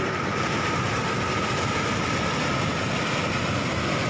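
Brown floodwater rushing and churning over a weir, a loud steady rush of white water.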